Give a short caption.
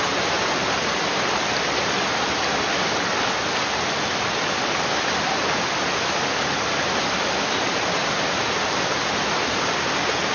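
Water pouring over a concrete weir and churning in the pool below: a steady, even rush.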